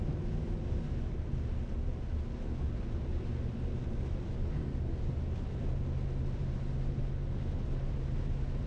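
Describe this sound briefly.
Steady low rumble.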